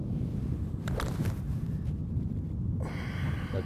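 A golf iron strikes the ball with a single sharp click about a second in, over a steady low rumble of wind on the microphone. A brief rush of noise follows about a second before the end.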